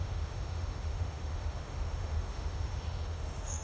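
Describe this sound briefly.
Outdoor ambience with a steady low rumble.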